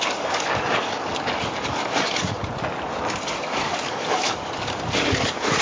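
Crumpled aluminum foil crinkling and metal tongs scraping as rib slabs are pulled out of their foil, over a steady rushing noise. Near the end a jacket sleeve brushes right over the microphone with a loud rustle.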